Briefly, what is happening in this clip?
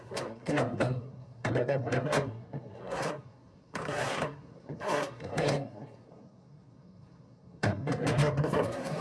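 Flatbed trailer strap winch being cranked tight with a winch bar: the ratchet clatters in short, uneven bursts with each pull.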